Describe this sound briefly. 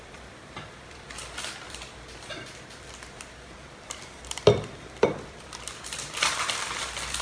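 Plastic food packet crinkling and rustling in several bursts as it is handled and opened, with scattered knocks and clicks of objects set down on a table.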